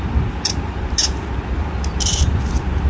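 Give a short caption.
A steady low background rumble.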